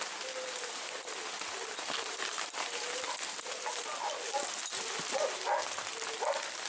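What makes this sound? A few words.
dog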